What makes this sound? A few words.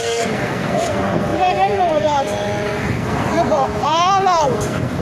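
bird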